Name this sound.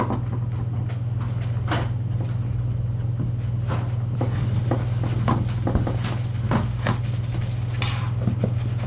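kittens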